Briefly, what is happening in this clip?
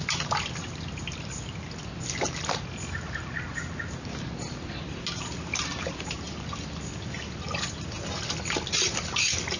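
Water splashing, dripping and trickling in irregular bursts as pieces of raw cow leg and tail are washed by hand in a pot and rinsed with water poured from a cup.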